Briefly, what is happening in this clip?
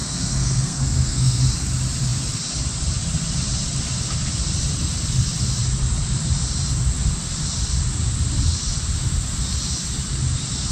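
Summer insects buzzing in a steady high chorus.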